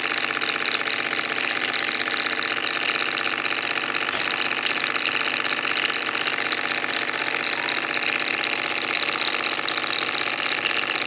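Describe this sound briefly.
Model Stirling-cycle hot-air engine running steadily, its crank, connecting rod and flywheel making a fast, even mechanical clatter.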